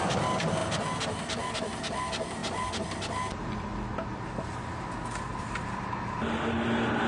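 Inkjet printer printing a page, its print head clicking back and forth about four or five times a second; this stops abruptly a little before halfway. Near the end a compact HP photo printer's feed motor hums steadily as it pushes out a printed photo.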